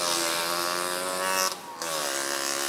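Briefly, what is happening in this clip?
Busy city traffic heard from a moving bicycle.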